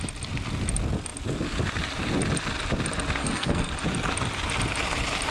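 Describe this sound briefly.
Wind buffeting the microphone while a mountain bike rolls along a dirt and gravel fire road, with a steady low rumble of the tyres over the ground and the bike rattling.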